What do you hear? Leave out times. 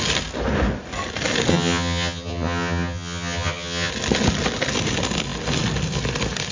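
Hands crushing and crumbling purple dyed gym chalk pieces topped with cornstarch: dense, irregular crunching and crackling, with a few stronger crunches as handfuls are squeezed.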